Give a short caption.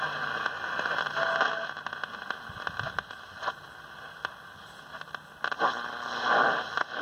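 Static and crackle from a 1950 Zenith Trans-Oceanic G500 tube shortwave receiver as its dial is tuned between stations.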